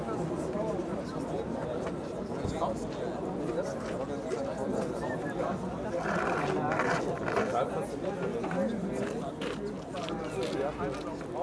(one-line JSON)
{"title": "frankfurt/main: matthias-beltz-platz - the city, the country & me: in front of a kiosk", "date": "2015-06-04 22:04:00", "description": "people enjoying a beer at a small kiosk\nthe city, the country & me: june 4, 2015", "latitude": "50.13", "longitude": "8.69", "altitude": "128", "timezone": "Europe/Berlin"}